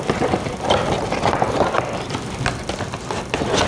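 Cardboard and plastic doll-box packaging being handled and pulled apart: irregular crackles and snaps.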